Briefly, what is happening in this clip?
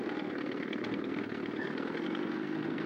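Motorboat engine pulling a loaded tow tube and gaining speed.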